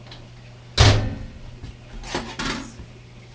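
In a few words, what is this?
oven door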